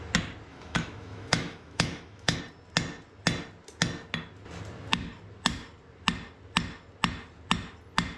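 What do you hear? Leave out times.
Hand hammer striking red-hot wrought iron on a steel anvil in a steady rhythm of sharp blows.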